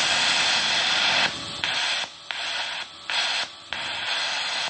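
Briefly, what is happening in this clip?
Electric arc from a MultiPro TIG 200A-SA inverter welder set to about 83 amps, TIG welding thick steel.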